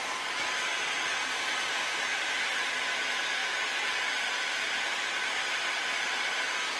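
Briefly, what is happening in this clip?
Electric heat gun running steadily while drying paint: a constant blowing hiss with a faint steady whine in it.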